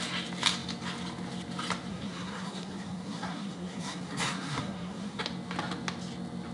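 Hands seasoning and handling raw steaks: scattered soft taps, rustles and squishes of meat and seasoning container, over a steady low hum.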